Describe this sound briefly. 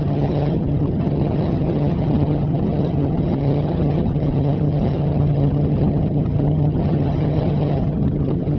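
BMW E36 318i four-cylinder engine heard from inside the cabin, accelerating hard from a standing start and revving up.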